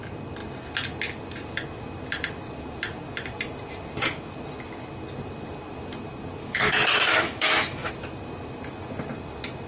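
Metal pick prying at the snap tabs of a plastic refrigerator timer case: scattered light plastic clicks and scrapes, then a loud burst of clattering clicks about seven seconds in.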